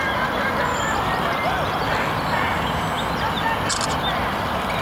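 Many short bird calls, waterfowl among them, over a steady low background noise, with one sharp click about four seconds in.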